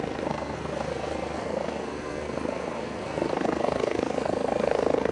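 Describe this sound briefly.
Life Flight medical helicopter running, its rotor beating in a steady rapid pulse.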